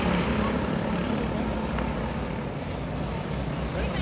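Racing go-kart engines running as the karts lap a dirt oval, a steady drone that eases off slightly as they pull away.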